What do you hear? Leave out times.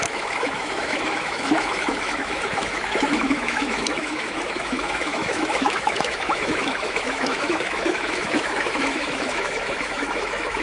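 Shallow stream water running and splashing around a person wading through it in rubber boots.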